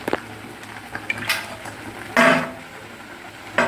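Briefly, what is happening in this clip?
A steel spoon scraping and clinking against a steel kadhai as thick, cooked besan zunka is stirred, over a faint steady sizzle from the pan on the flame.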